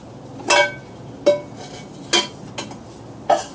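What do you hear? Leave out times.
Thin aluminum intercooler pipes being handled and fitted: scattered sharp metallic clinks and knocks of pipe against metal.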